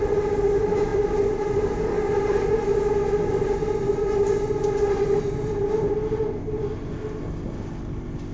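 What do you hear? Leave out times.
Bangkok BTS Skytrain car running along the elevated line, heard from inside the car: a steady electric hum over the rumble of wheels on track.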